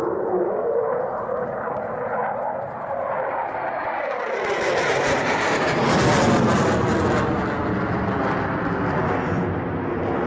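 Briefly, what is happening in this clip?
F-16 fighter jet flying over.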